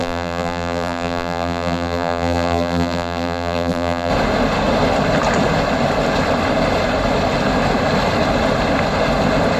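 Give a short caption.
Steady outdoor wind noise on the microphone.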